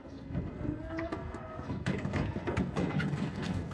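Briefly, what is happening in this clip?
Cattle hooves clattering and knocking on a livestock truck's metal unloading ramp and the concrete below as the cows come off the truck: a run of irregular sharp knocks.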